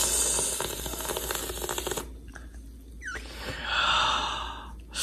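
A spatula stirring dry flour into a wet bread dough in a stainless steel bowl: a rough, scratchy scraping through the flour and against the metal, strongest over the first two seconds, then a softer stretch of stirring and a last bit of scraping near the end.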